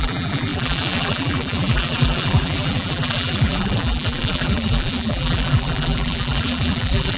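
Stick-welding arc from a cellulose pipeline electrode running steadily on a steel pipe during the hot pass, with the rod whipped back and forth.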